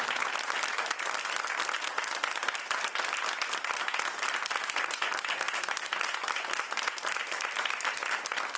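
Studio audience applauding, a steady, dense clapping of many hands.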